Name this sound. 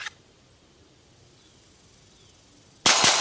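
pistol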